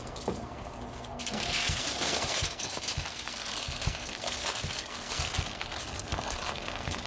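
Heavy-duty aluminium foil crinkling and crackling as it is folded and scrunched by hand around a potato, loudest around one and a half seconds in.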